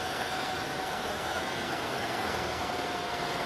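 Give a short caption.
Airbus H135 P3 helicopter's twin Pratt & Whitney PW206B3 turboshaft engines running on the ground before take-off: a steady turbine whine, wavering slightly in pitch, over a dense rushing noise.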